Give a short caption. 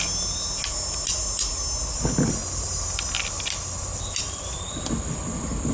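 A turn-of-the-century Colt Single Action Army revolver being loaded: many sharp metallic clicks as the cylinder is turned chamber by chamber and .45 Colt cartridges are pushed in through the loading gate, with a couple of duller knocks. A steady high insect drone sounds throughout.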